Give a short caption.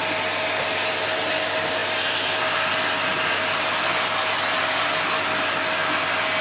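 Vax Air Steerable Max Pet upright vacuum running steadily through its hose, sucking dust off a stick vacuum's filter and shroud, with a steady whine over the rush of air.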